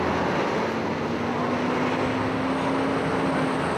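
City street traffic noise: a steady hum of passing cars, with one engine note held and slowly rising from about a second in until near the end.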